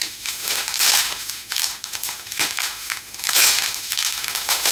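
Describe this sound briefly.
Small clear plastic zip bags of diamond painting drills crinkling as they are handled and squeezed, in quick irregular crackles.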